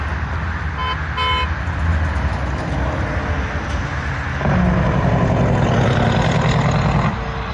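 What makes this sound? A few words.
semi truck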